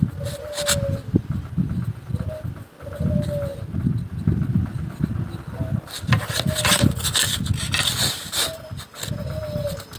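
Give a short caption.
A dove cooing.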